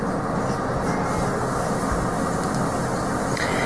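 A steady rumbling noise with no speech, and one short click near the end.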